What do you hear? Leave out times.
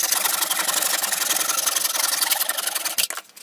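A hand saw cutting through an oak root in repeated strokes with short pauses.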